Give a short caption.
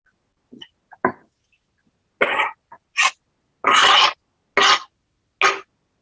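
Wooden spatula stirring and scraping fried rice with kimchi and broccoli in a stainless steel skillet.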